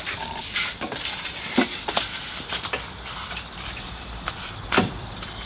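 A few light knocks and clicks of metal parts being handled as the guard is moved on a belt grinder's top wheel, the loudest about two seconds in and near the end.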